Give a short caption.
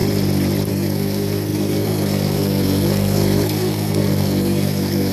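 A small engine running steadily at one speed, over water rushing down an aluminium sluice box across its riffles and washer mat.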